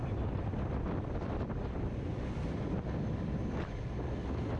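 Wind buffeting the microphone inside an open-sided jeep driving at road speed, over the steady rumble of the vehicle.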